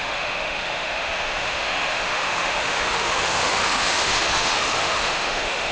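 Boeing 737-800 jet engines (CFM56-7B) running at taxi power: a steady rushing jet noise with a high whine, swelling a little about four seconds in as the aircraft turns toward the listener.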